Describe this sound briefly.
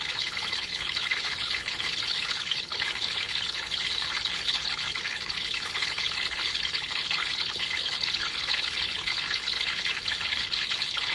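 Hot cooking oil sizzling and crackling steadily in a frying pan.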